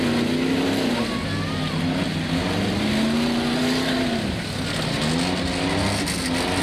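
Demolition derby cars' engines revving hard, the pitch rising and falling every second or two as the cars push against each other and spin their wheels in the dirt.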